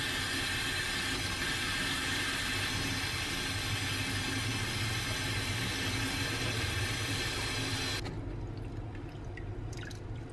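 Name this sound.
kitchen sounds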